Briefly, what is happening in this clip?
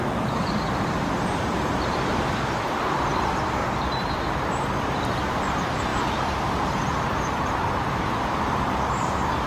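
Steady background hum of distant road traffic, with no single vehicle passing close.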